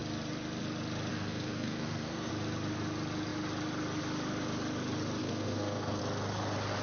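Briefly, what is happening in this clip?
Honda HRX217VKA walk-behind lawn mower's engine running steadily while cutting grass.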